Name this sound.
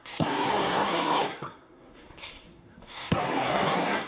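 torch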